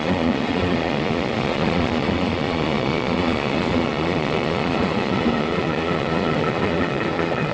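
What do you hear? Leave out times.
Container freight train hauled by an EF65 electric locomotive running past, with a steady rolling noise of steel wheels on the rails.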